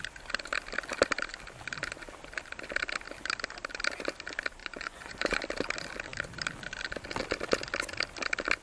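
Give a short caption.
Mountain bike rattling over a loose gravel and scree dirt track, tyres crunching on the stones, in a dense, uneven run of small clicks and rattles.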